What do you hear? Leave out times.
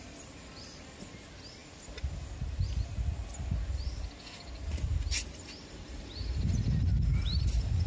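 Outdoor ambience of small birds chirping in short, scattered calls over irregular low thumps and rumbling, with a thin steady high tone throughout.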